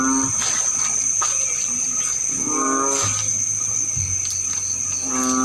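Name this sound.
animal call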